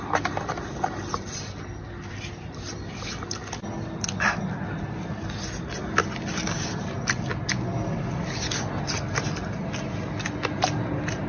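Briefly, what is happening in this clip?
Chopsticks clicking and scraping against a metal lunch tin while food is bitten and chewed, many short sharp ticks at an irregular pace.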